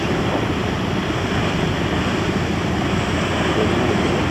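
Steady noise of wind on the microphone and choppy sea water, a constant rumble strongest in the low end, with no distinct events.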